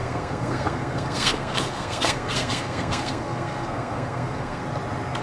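Sheet of printed paper being handled: a few faint, short rustles and clicks, clustered about one to three seconds in.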